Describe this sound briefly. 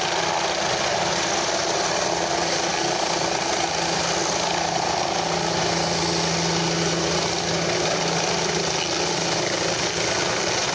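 Helicopter turbine engine and rotor running loud and steady at close range.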